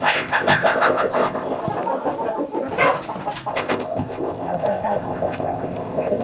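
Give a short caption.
A flock of hens clucking continuously while they feed, with many quick sharp taps of beaks pecking at crisp pork crackling pieces on the ground.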